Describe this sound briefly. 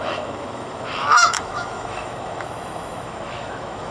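A flock of Canada geese honking.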